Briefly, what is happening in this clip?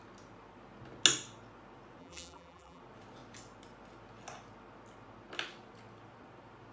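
Metal spoon and fork clinking and scraping on a ceramic dinner plate while cutting and scooping food, a handful of sharp clinks spread out.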